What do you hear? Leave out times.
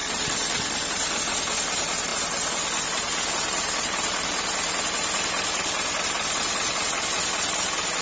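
Isuzu OHC diesel engine idling steadily in its engine bay.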